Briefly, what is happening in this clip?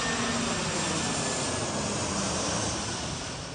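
Airbus A319-100 jet airliner on final approach passing low overhead.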